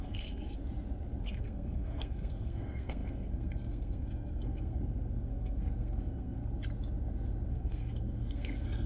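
A man chewing a mouthful of crispy seasoned potato wedges, with small wet clicks and crunches, over a steady low hum in a car cabin.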